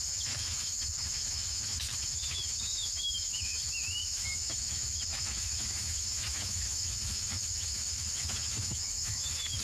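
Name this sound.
insects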